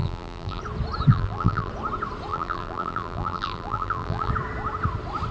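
Ruddy shelduck calling: a quick series of short, rising-and-falling notes, about three a second, over a low rumble.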